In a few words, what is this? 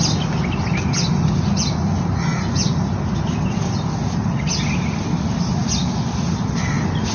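bird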